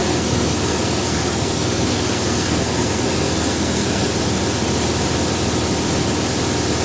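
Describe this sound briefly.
Steady cabin noise of a Remos GX light-sport aircraft in a full-throttle climb: the Rotax 912 engine and propeller drone low under a loud, even hiss of airflow.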